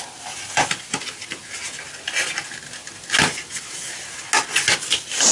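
A small cardboard product box being handled and opened: a few sharp clicks and taps spread out, with a short sliding rustle near the end.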